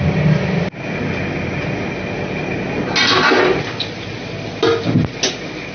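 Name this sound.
frying pan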